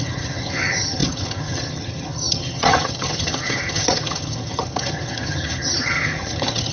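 Wet cement and baking soda chunks crumbled by hand and falling into a pan of water: soft gritty crumbling and dripping, with a sharp knock about two and a half seconds in and a smaller one about a second later.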